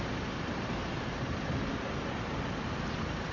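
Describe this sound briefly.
Steady city street traffic noise: a constant low rumble of vehicle engines and road noise, without any single vehicle standing out.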